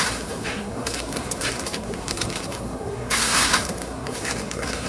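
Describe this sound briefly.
Three brief crinkling, rustling noises from handling as toasted coconut is sprinkled over a meringue-topped pie.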